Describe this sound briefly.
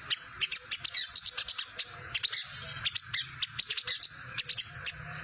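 Male olive-backed sunbird (sogon) giving its fast, unbroken 'ngriwik' twitter: a dense run of high chirps and trills, like a tangled tape. This is the chattering call bird keepers play to make other sogon answer.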